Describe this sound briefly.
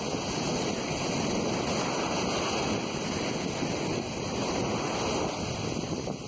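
Ocean surf breaking and washing up a sandy beach, a steady rush that swells and ebbs as each wave comes in.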